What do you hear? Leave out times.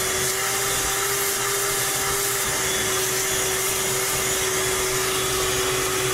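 Mini shop vac running steadily with a motor whine.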